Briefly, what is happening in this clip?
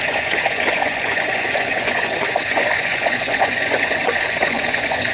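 Garden hose running a thin stream of water into a dog's water bowl, a steady splashing trickle with small irregular splashes, while an Irish Wolfhound drinks from the bowl.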